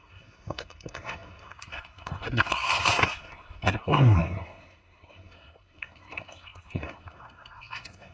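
Seawater splashing and dripping as a wooden-framed shrimp push net is swept through shallow water and lifted out, water streaming through the mesh. A rush of water builds about two and a half seconds in and peaks in the loudest splash a second later, followed by scattered drips.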